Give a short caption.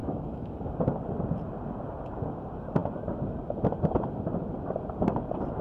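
Fireworks show: a dense, unbroken run of booms and crackling bursts in quick succession.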